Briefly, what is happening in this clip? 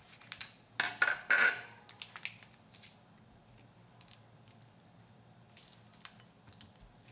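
Metal kitchenware clanking on a stone countertop.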